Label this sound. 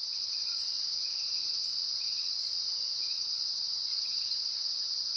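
crickets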